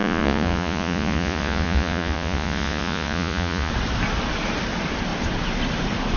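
Steady rushing noise of a shallow river flowing over rock slabs, with a faint, high, short chirp repeating about twice a second.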